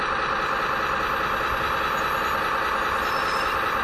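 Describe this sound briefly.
RC construction model's sound unit playing a steady diesel engine sound through its small speaker.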